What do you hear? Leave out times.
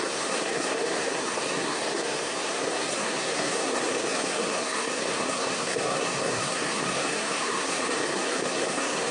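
Hair dryer running steadily: a continuous blowing rush with a faint steady motor whine, as a poodle's coat is blow-dried.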